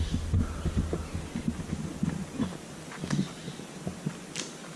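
Footsteps walking on a gravel path: dull low thuds about two a second, with a few sharper crunches.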